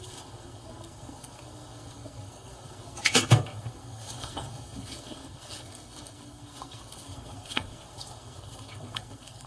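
A pot of boiling water with a batch of wild chwinamul (aster) leaves blanching in it, stirred with a wooden spoon: a soft bubbling over a steady low hum, with small clicks and one louder knock about three and a half seconds in.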